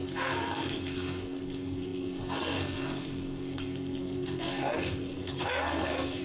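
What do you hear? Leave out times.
A spoon and spatula stirring a thick, simmering egg masala gravy in a metal pan, with scraping strokes and a soft sizzle.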